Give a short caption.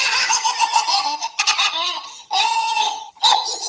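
A group of men laughing loudly and heartily at close range.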